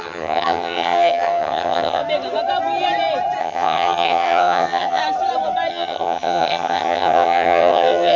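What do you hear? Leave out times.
Lively chatter of several people talking and calling out over one another.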